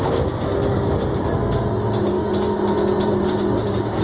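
Iveco 12 GNV natural-gas city bus engine pulling hard under kickdown, the automatic gearbox dropped a gear at full throttle, heard from inside the passenger cabin. The engine runs with a steady drone and a few held tones.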